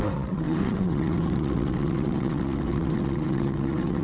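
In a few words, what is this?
boat engine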